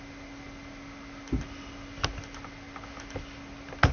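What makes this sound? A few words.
computer keyboard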